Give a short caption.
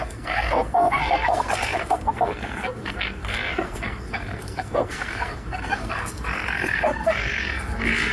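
Meerkats calling.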